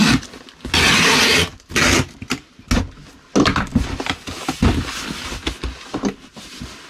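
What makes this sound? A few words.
tape dispenser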